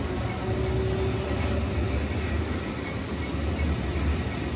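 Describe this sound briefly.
Rhaetian Railway passenger coaches rolling slowly past on street-running track, the wheels on the rails making a steady rumble with no break.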